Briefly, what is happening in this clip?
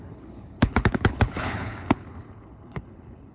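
Aerial fireworks display: shells bursting overhead as many sharp bangs, coming irregularly and often in quick volleys, with hissing between the bursts.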